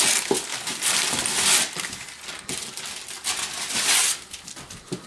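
Wrapping paper tearing and rustling as a boxed present is unwrapped, in bursts, loudest in the first two seconds and again about four seconds in.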